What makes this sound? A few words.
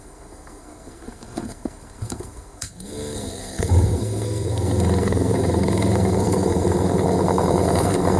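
drill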